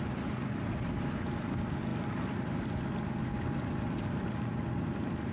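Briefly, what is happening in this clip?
Steady running noise of a motorboat at trolling speed: the outboard motor runs evenly under the sound of water along the hull.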